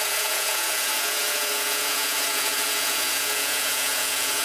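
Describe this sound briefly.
Small handheld electric chainsaw running and cutting through small logs: a steady high motor whine with the chain rasping through the wood.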